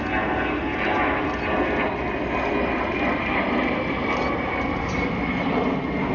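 Antonov An-178's two turbofan engines flying past overhead: a loud, steady jet rumble with a high whine that slowly falls in pitch.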